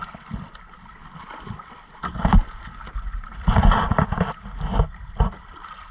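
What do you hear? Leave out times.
Sea water slapping and splashing against the hull of a small outrigger boat, over a steady hum.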